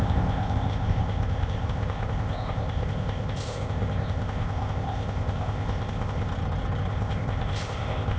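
Kenworth heavy wrecker tow truck's diesel engine idling steadily. Two short bursts of air hiss from its air system come about three and a half seconds in and again about four seconds later.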